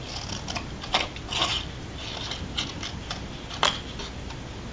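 Scissors snipping through cardstock: a series of faint, short, irregular cuts.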